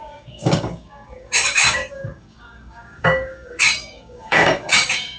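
Small stainless steel toy pots and a lid clanking as they are handled: about six separate metallic clinks and clatters, each with a short ring.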